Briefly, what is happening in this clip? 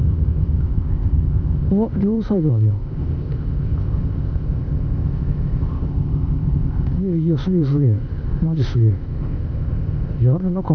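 Kawasaki Z900RS 948 cc inline-four engine running while riding, heard from the rider's position.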